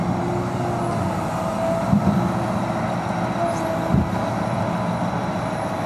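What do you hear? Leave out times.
Liebherr R 926 crawler excavator working: its diesel engine runs under load with a hydraulic whine that rises and falls as the boom, arm and swing move. A few metal clanks come as the bucket digs and dumps earth into a dump truck.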